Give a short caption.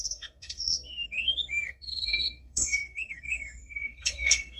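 Hill blue flycatcher (tledekan gunung) singing without pause: a fast, varied stream of clear whistled notes and quick rising and falling glides.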